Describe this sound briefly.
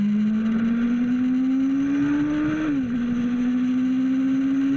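Onboard sound of a racing sidecar outfit's engine running hard.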